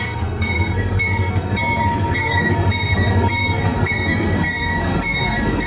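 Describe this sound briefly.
Diesel freight locomotive approaching and passing close by, its engine running steadily.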